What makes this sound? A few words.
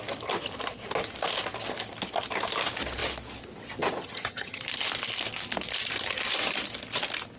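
plastic wrapper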